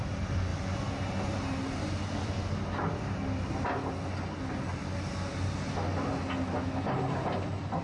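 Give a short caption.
Heavy diesel earthmoving machinery running steadily.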